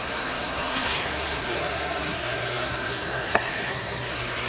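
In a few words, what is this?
electrical hum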